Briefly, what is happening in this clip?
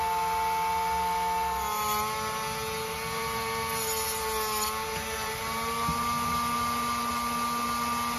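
Rotary tool running with a steady high whine while grinding the ends off a diecast toy's steel axles.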